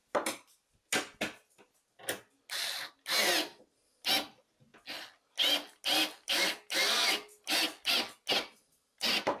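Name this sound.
cordless screwdriver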